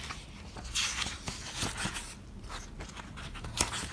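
Pages of a paperback manga volume being turned and handled: soft paper rustling and brushing, with a short sharp tick near the end.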